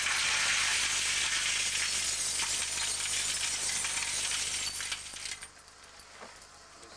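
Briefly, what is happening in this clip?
Broken glass shards clattering and clinking continuously as they are scraped and tipped out.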